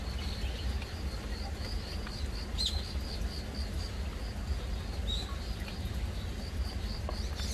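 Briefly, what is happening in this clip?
Birds chirping now and then in short bursts over a steady, evenly pulsing insect trill, with a soft even hiss of gentle rain and a low rumble underneath.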